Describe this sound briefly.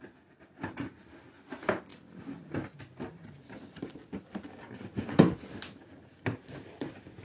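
Cardboard box being handled and opened: irregular scrapes, taps and knocks of cardboard.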